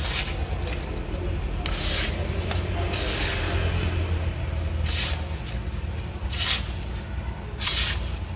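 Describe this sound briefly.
Electric drill spinning an orange ceramic grinding stone, with a large kitchen knife drawn across it in repeated sharpening passes.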